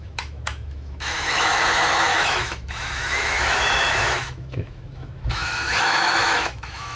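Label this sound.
cordless drill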